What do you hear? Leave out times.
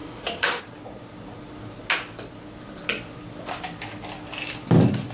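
Close-up eating noises.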